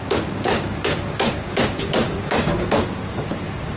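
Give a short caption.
Heavy Chinese cleaver chopping marinated goose into slices on a thick round wooden chopping block.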